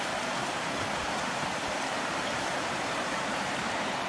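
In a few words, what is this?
rushing water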